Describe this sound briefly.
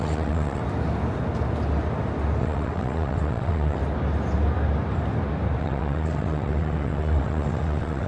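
Steady city street ambience: a low, even rumble of traffic.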